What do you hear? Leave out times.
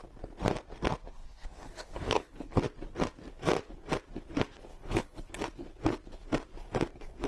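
Frozen flavoured ice being bitten and chewed close to a clip-on microphone.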